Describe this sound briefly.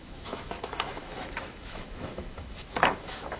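Pages of a large old 1930s magazine rustling and swishing as they are turned by hand.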